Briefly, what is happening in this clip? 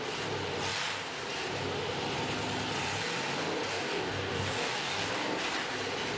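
Chevrolet 6.0-litre LQ9 V8 in a 1948 Diamond T pickup, running just after its first start-up following an engine swap and rewiring.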